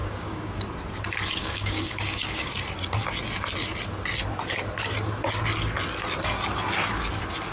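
Metal spoon scraping and clicking against a plastic tub, stirring thick dish soap and baking soda into a paste. Irregular scrapes start about a second in and keep going in uneven strokes.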